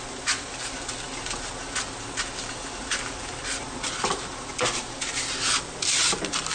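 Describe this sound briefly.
Pork chop being pressed and turned in a plastic bowl of crushed Cheez-It crumbs, giving scattered short rustles and scrapes.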